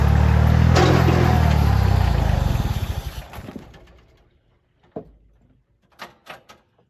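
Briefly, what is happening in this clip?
Compact loader tractor's engine running as the tractor pulls up.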